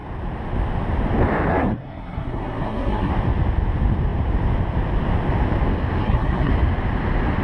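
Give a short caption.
Wind buffeting the microphone of a bike-mounted GoPro Hero 3 riding fast downhill: a loud, steady rushing rumble, with tyre noise on asphalt.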